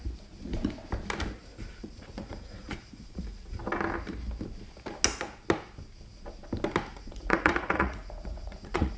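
Scattered small clicks and short scrapes of a screwdriver working a screw at the neck mount of an iMac G4's plastic dome, with the metal arm and plastic shell knocking as they are handled; a sharp click about five seconds in.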